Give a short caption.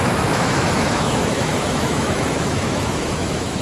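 Small waterfall with water cascading in several streams over a broad, stepped rock face, a steady rushing noise.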